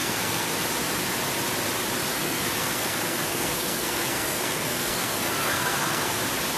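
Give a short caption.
Steady, unbroken rush of running water.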